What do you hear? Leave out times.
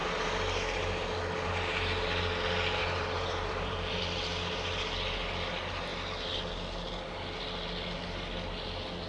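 Diesel locomotive of an MBTA commuter train running under power as the train pulls away, a heavy low engine drone with the clatter of the coaches.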